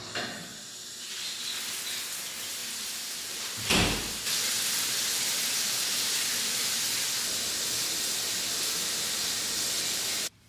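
Water running in a shower: a hiss that builds up, a knock about three and a half seconds in, then a louder, steady spray that cuts off suddenly near the end.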